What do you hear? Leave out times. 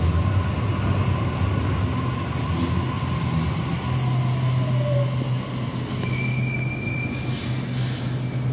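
Sydney Trains Waratah Series 2 electric train pulling into the platform and slowing to a stop, its motor whine falling in pitch.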